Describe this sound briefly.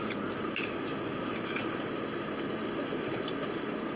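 Metal fork clinking and scraping on a ceramic plate during a meal: irregular sharp clicks, some with a brief ring, over a steady low room hum.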